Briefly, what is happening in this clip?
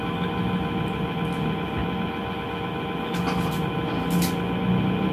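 A steady droning hum made of several sustained tones held throughout.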